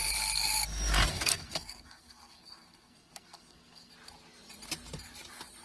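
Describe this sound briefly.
A turning tool cutting a spinning burl bowl on a wood lathe, across a patch of epoxy resin and honeycomb aluminium: a loud steady scraping with a high ringing.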